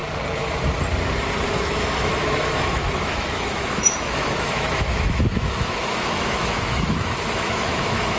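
Tractor engine running steadily as it tips a trailer load of chopped grass silage, the trailer body being raised on its hydraulic ram.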